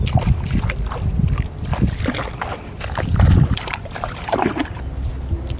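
Shallow river water sloshing and splashing around someone's feet and legs as he wades at the muddy edge, in uneven steps that are strongest in the middle and settle down near the end.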